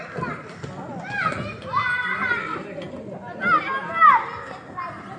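Children's high-pitched voices calling out at play, in several short bursts, the loudest about four seconds in.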